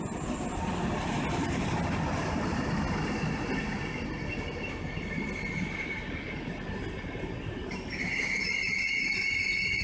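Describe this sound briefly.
Long rake of intercity coaches rolling slowly past, a continuous rumble of wheels on rails.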